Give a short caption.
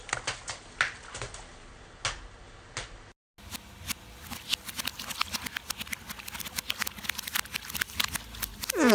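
Car tyre rolling slowly over a row of small water balloons, which burst in a quick, irregular run of sharp pops and crackles.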